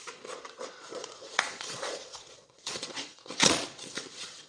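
Cardboard box being opened by hand: the tuck flap rubbing and scraping, with scattered light clicks and rustles and one louder scrape a little before the end.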